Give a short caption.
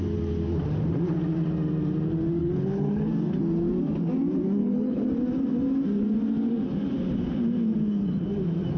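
Legends race car's Yamaha four-cylinder motorcycle engine, heard from inside the cockpit.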